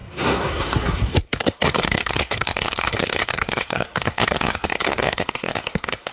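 Six belts of small machine-gun firecrackers, lit together through a heap of gunpowder, going off in a dense run of rapid, overlapping cracks. Under half a second in, the powder flares with a loud hiss. The crackling starts about a second later and thins out near the end.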